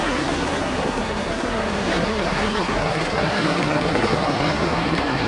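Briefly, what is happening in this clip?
Rocket Lab Electron's nine Rutherford first-stage engines firing at liftoff: loud, steady rocket engine noise.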